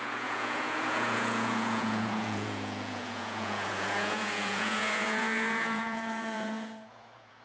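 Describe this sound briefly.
Race car engines revving hard and changing gear as cars drive up the course and pass close by. It comes in three separate takes.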